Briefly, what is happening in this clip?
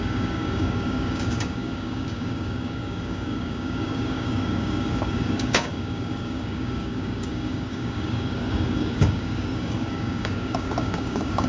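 Steady mechanical hum of bakery equipment with a thin, constant high whine.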